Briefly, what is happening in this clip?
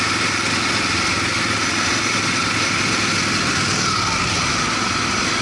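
Suzuki DR650's single-cylinder engine running steadily while the motorcycle cruises down a street, mixed with steady wind rush over the microphone.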